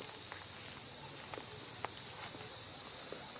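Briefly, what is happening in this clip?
Steady high-pitched insect chorus, unbroken throughout, with a few faint scattered ticks and rustles.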